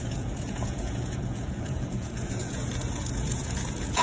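Steady sizzling of food frying in a pan.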